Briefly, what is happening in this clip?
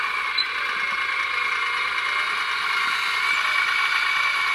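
Scale RC model O&K L55 wheel loader's drivetrain running, a steady high whine that wavers slightly in pitch as it drives through snow.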